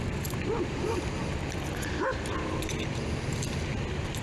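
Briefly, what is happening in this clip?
Fishing pliers and a crankbait's hooks clicking and rattling in the mouth of a caught bass as the lure is worked free: scattered light metallic clicks over steady background.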